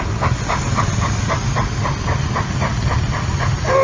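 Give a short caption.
Steam locomotive of the Walt Disney World Railroad blowing its whistle, a chord of several steady tones, in long, long, short, long blasts.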